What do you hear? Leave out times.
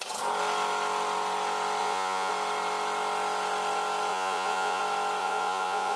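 Electric motor of a flexo plate mounting machine running with a steady hum.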